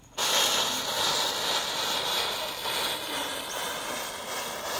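Rows of standing matchsticks catching one after another, the match heads flaring in a chain with a steady hiss that starts about half a second in.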